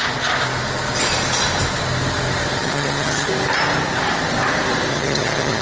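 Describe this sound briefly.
Scattered metallic clicks and knocks as engine parts are handled and fitted against the engine block, over a steady workshop hum.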